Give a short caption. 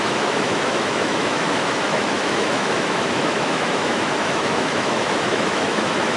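Steady rush of a mountain stream cascading over rocks into a pool, even and unbroken.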